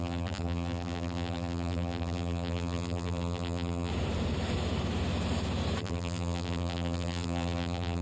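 Water-well drilling rig running steadily, its engine's low hum under the noise of the rotary bit boring down, with a couple of faint clicks.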